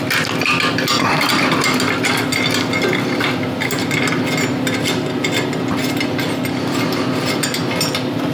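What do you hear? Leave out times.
Hand socket ratchet clicking in quick runs as a bolt is turned, with small metal clinks of tools.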